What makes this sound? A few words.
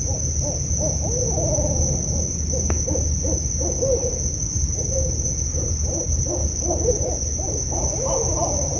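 owl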